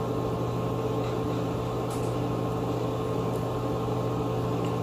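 Steady low electrical hum with a few fixed tones over faint hiss: room tone, with a couple of faint ticks.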